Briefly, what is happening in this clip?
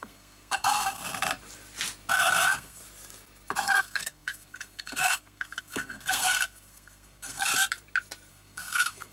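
Metal clinking and scraping of a steel spanner working the nut at the centre of an old mining lamp's reflector housing, in short irregular strokes.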